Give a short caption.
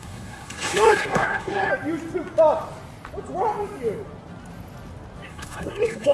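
Raised human voices, high-pitched and strained, in several short bursts with the words unclear.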